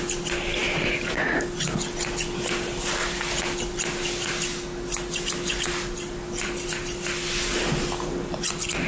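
Hairdressing scissors snipping close to the microphone in quick, irregular runs of crisp snips, over a faint steady hum.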